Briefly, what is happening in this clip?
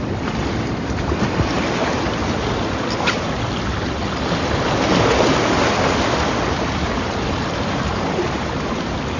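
Steady wind and sea noise, with wind rumbling on the microphone.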